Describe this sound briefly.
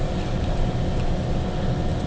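Steady low background hum and rumble of the workbench room.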